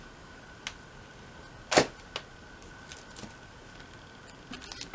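A few light knocks and taps as a photo booklet and an album are handled and set down on a table, the loudest knock about two seconds in and a cluster of small clicks near the end. A faint steady high-pitched tone runs underneath.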